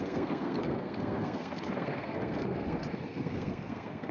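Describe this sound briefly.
UH-60J rescue helicopter flying low and hovering: steady rotor and turbine noise.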